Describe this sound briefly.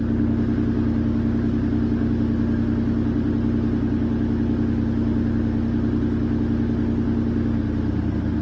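2016 Ford F-150's 5.0 Coyote V8 starting from semi-cold through a Borla S-Type cat-back exhaust. The starter cranks briefly.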